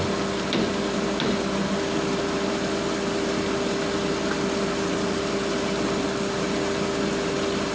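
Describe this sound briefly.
Concrete mixer truck engine running steadily, a constant drone with several steady tones and a small shift in its low end a couple of times.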